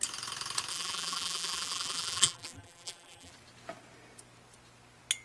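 Hu-Friedy Sidekick powered instrument sharpener running for about two seconds with a steady buzz as a universal curette's blade is held flat on its moving stone. It starts and stops with a click, and a few light clicks of steel on the unit follow.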